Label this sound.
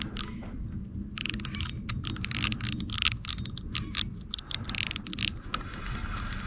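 fishing reel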